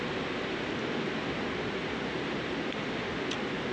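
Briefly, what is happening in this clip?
Mountain stream rushing steadily, a constant hiss of running water.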